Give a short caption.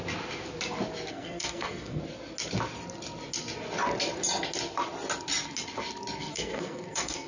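Utensils clinking and knocking against a stainless steel pot as a hot pot stew of vegetables and meat is stirred.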